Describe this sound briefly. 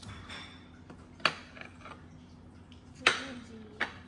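Plates and glass serving dishes clinking as they are set down and moved on a glass-topped table: a few sharp clinks.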